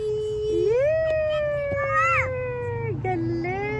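A child's voice making long, drawn-out wordless vowel sounds, each held for a second or two and slowly falling in pitch, with a new one starting lower near the end.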